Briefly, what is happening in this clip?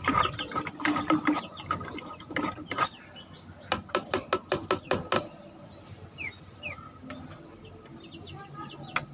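Plastic water jug and drinker being handled: scattered knocks and clatter.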